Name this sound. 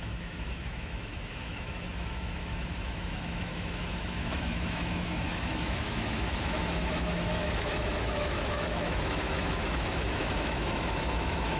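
diesel locomotive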